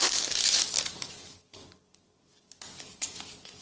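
Foil wrapper of a trading-card pack crinkling and tearing as it is opened, dying away after about a second, then near silence with one faint click.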